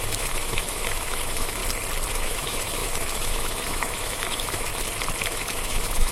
Ridge Rd, Dahlonega, GA, USA - Water Boiling in a Pot
On a Monday morning, water boils in a small pot on the stove, waiting for quick oats to be poured in. It was quiet in the apartment that day, everyone either still asleep or at class, and the water boiling could be heard on the other side of the apartment.
17 February 2020, 09:50